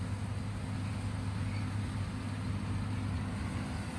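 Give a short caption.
John Deere S-Series combine harvester working through wheat while unloading grain on the move into a trailer, with the tractor pulling the trailer running alongside. Together they make a steady machine drone with a deep, unchanging hum.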